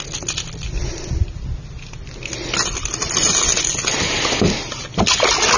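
Rustling, crinkling handling noise with scattered light clicks, swelling for a couple of seconds about halfway through, as the hand-held phone and clothing rub and knock while the angler shifts in the kayak.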